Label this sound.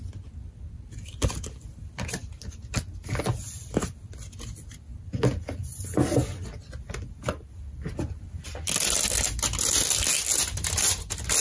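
plastic wrap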